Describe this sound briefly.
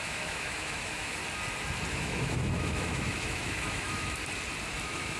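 Heavy rain falling steadily.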